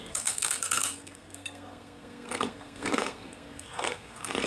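Biting into a block of dry, uncooked instant noodles, a quick cluster of sharp brittle crunches about half a second in. This is followed from about two and a half seconds by crunchy chewing of the dry noodles, about two chews a second.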